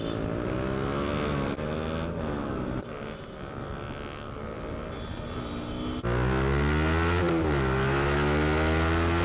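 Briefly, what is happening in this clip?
Yamaha R15 V4's single-cylinder engine through a loud aftermarket exhaust, revving hard while riding, its pitch climbing and dropping with throttle and gear changes. The sound is made of several short clips cut together, so it jumps abruptly a few times.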